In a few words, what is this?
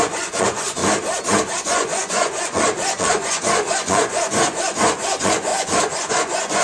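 hand saw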